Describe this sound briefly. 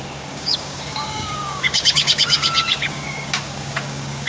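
Farmyard ambience.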